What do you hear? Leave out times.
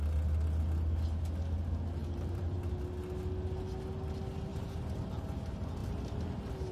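Inside a moving coach: the low, steady rumble of engine and road, with the engine note slowly rising and falling a few times as the coach changes speed.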